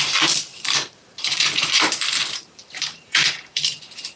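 Metal jewelry jangling and clinking as it is handled, in a string of irregular rattles.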